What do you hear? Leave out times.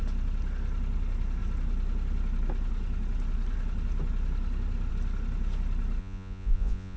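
Boat engine idling steadily, a low, even rumble that holds the same speed throughout.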